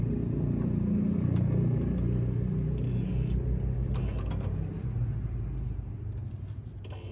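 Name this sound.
vehicle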